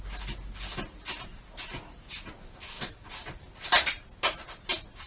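Hand tools clicking and knocking, a run of light taps about two to three a second, with two louder clanks about four and four and a half seconds in.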